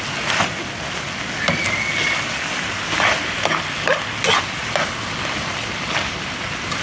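Metal spatula scraping and knocking against a pan while stir-frying water spinach and cow eyeball pieces, over a steady sizzle. The sharp scrapes come irregularly, most of them between about three and five seconds in, with a brief high squeak near two seconds in.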